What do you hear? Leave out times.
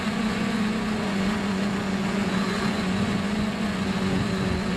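H-frame FPV quadcopter's brushless motors and propellers buzzing steadily, heard up close from the camera mounted on the craft, with a strong low hum that wavers a little in pitch as the throttle shifts.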